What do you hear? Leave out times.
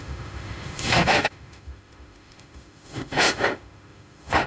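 Kitchen knife cutting cooked cow foot and beef into small pieces on a wooden chopping board: irregular slicing strokes and sharp knocks of the blade on the board.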